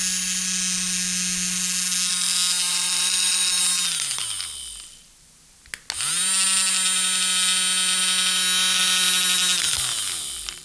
Sound effects > Other mechanisms, engines, machines
milk frother spinning
A milk frother being spun. I used this for robot actuators, rotors, as well as a boombox turning on.
electric, mechanical, milkfrother, motor, spin, spinning, vibration, whir, whirring